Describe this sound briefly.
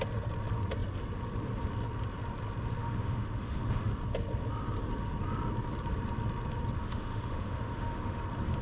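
Bicycle rolling downhill: wind rushing over the camera microphone with a steady low rumble of wind and tyre noise on asphalt.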